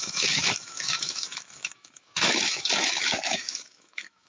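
Paper lining crinkling and rustling as hands arrange a pile of green grapes packed in it, in two bursts, the second starting about halfway through.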